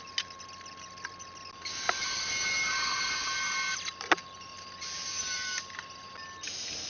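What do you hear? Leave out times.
A power tool running in three bursts, each switched on and cut off abruptly, with a steady high whine over a loud hiss: two short runs.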